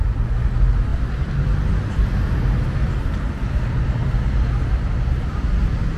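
Outdoor city ambience: a steady low rumble of traffic with faint voices of passers-by.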